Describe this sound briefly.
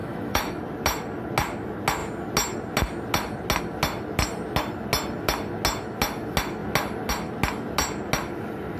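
Ball-peen hammer striking a red-hot steel nail on an anvil as it is forged flat into a letter-opener blade.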